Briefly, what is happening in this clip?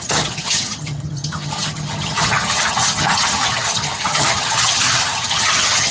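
Water trickling and splashing in a basin as laundry is washed and rinsed by hand, steady with a few brief pauses.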